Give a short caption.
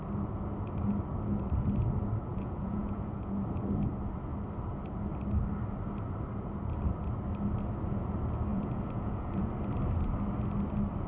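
Steady road and engine noise heard inside a car cruising on a motorway at about 65 mph: a continuous low rumble with a steady hum, broken by a few brief low thumps.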